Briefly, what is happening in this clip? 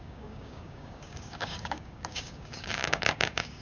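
Paper pages of a picture book rustling and crinkling as they are handled and turned.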